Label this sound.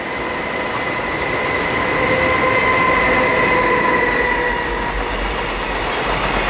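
freight train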